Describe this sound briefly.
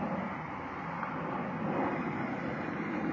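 Jet airliner's engines passing overhead.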